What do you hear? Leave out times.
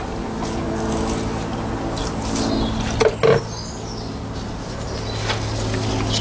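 Emery paper scratching and rubbing against the engine casting around the camshaft adjuster bore, scouring off burnt oil.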